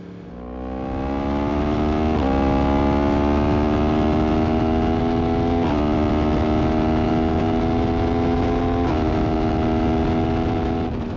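2016 Yamaha R1's crossplane inline-four, fitted with an Akrapovic exhaust, under hard acceleration: the engine note climbs steadily in pitch, drops at each of three upshifts, and eases off as the throttle closes near the end.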